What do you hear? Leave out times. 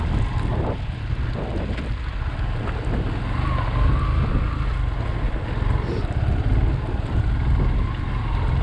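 Motorcycle riding on a rough gravel road, its engine running under a steady low rumble of wind on the microphone.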